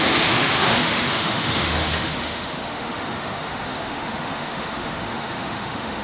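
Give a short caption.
A vehicle passing.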